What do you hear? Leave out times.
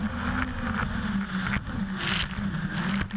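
Jet ski engines running at speed, the engine note rising and falling again and again, over a constant rush of spray and wind. There are a few brief dips in the sound.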